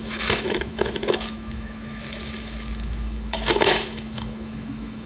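Clicks and rattles of a plastic tube of foam beads being handled and tipped into a glass dish, with the loudest clatter of clicks just before four seconds in.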